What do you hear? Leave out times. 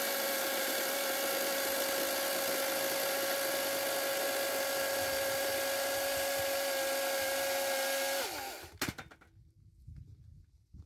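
Snapper SXDCS82 82 V battery chainsaw.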